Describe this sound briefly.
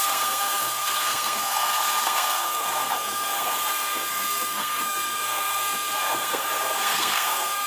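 Ryobi 1600 PSI electric pressure washer running, a steady motor whine under the hiss of the water jet spraying down a car's body.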